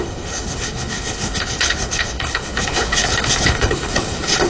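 Thin metal hand tool scraping a slot into the edge of a cordless screwdriver's plastic housing: rapid, short scraping strokes, several a second, starting about a second in.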